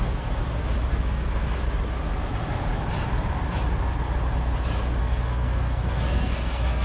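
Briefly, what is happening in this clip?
Steady low rumble of big truck engines idling.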